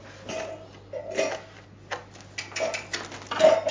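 Metal puppy bowl on a wire stand clinking and ringing irregularly as bulldog puppies jostle it, the knocks coming more often and louder toward the end. A faint steady electrical hum runs underneath.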